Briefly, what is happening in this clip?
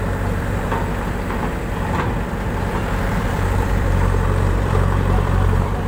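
Diesel engine of a JCB backhoe loader running steadily under working load while the backhoe digs, with a few short knocks from the bucket against rubble.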